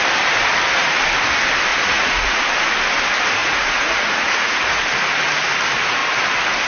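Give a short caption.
Large audience applauding.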